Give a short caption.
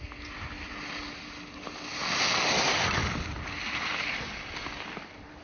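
Skis carving on hard-packed snow as a skier passes close by.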